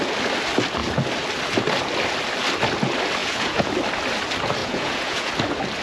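Dragon boat paddles catching and pulling through the water with repeated splashes, over a steady rush of water and wind on the boat-mounted microphone.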